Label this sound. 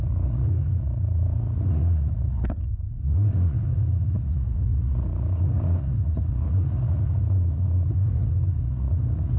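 UTV engine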